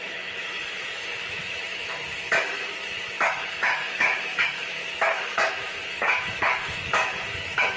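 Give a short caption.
Hammer striking steel, each blow with a short metallic ring.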